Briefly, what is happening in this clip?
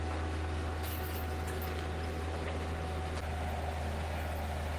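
Bobcat S175 skid-steer loader's diesel engine running steadily under load as it drags a felled tree on a chain.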